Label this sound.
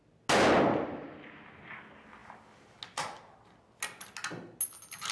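rifle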